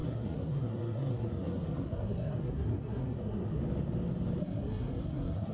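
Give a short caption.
Robinson R22 helicopter in flight, heard from inside the cabin: the engine and rotor drone steadily throughout.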